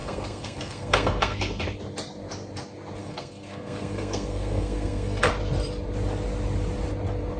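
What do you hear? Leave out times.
Light clicks and knocks of kitchen handling over a steady hum.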